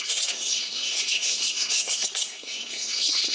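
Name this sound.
starling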